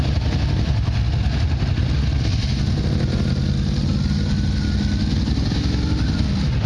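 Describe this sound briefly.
Big-tyred mud trucks' engines running loud and revving.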